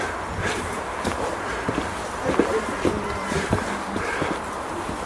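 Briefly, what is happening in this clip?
Footsteps on a cobblestone bridge: irregular hard knocks of shoes striking the stone setts as someone walks along.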